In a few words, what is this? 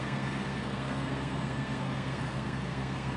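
helicopter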